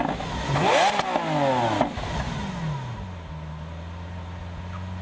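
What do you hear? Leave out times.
Lamborghini Aventador Roadster's 6.5-litre V12 heard from the open cabin.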